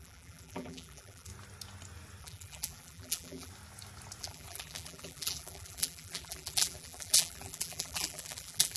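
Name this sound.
frying eggs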